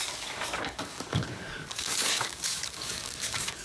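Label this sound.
plastic bag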